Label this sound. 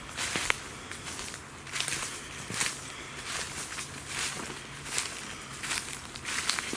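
footsteps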